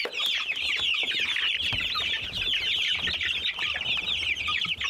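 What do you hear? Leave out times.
A flock of young chickens peeping nonstop, many high-pitched cheeps overlapping.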